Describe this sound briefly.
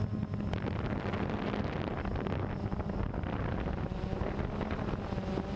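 Wind rushing on a small camera's microphone, over a steady low hum.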